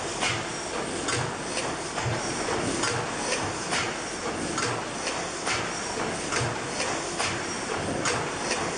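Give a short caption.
Snow-Worthington 600-horsepower reciprocating natural gas engine running, its valve gear and rocker arms clicking in a steady, even rhythm over a constant hiss.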